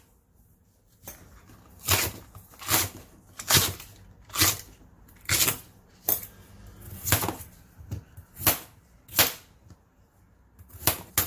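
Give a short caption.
A kitchen knife chopping vegetables on a metal cutting board, each cut ending in a sharp click of blade on board.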